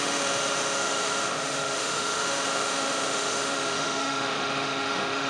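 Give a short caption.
RC monster truck's small engine idling steadily.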